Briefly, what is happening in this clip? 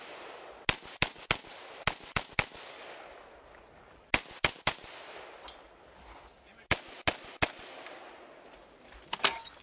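Rapid gunfire from an AR-style semi-automatic rifle.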